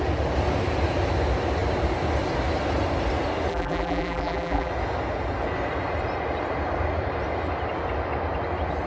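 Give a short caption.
Passenger train running along the line.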